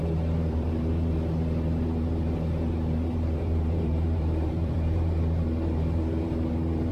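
Piper Tri-Pacer's engine and propeller droning steadily, heard from inside the cabin during the climb-out just after takeoff.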